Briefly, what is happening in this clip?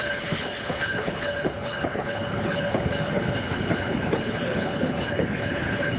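Class 52 steam locomotive passing.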